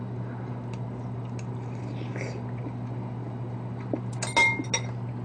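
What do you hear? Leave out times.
A metal spoon and chopsticks clinking against ceramic bowls and plates while eating: a few sharp clinks with a short ring.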